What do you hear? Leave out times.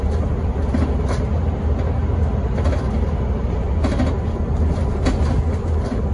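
Scania N270UD double-decker bus's nine-litre five-cylinder diesel running under way, heard inside on the upper deck: a steady heavy low rumble with road noise.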